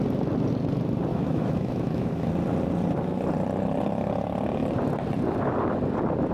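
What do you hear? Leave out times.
Motorcycle engine running while riding, with wind noise on the microphone.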